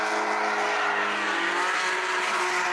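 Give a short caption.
Drift car's engine held at high revs while its rear tyres squeal and skid as it slides sideways.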